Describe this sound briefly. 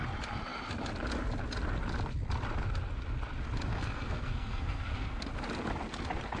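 Wind buffeting an action camera's microphone on a fast mountain-bike descent, with a constant low rumble and the mountain bike rattling and its tyres clattering over rocky trail in frequent short knocks.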